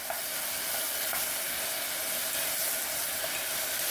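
Diced beef sizzling as it is stir-fried in sesame oil in a pot: a steady frying hiss with a few light clicks from the stirring.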